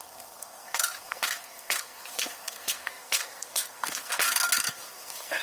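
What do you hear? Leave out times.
Knife working a piece of dry wood.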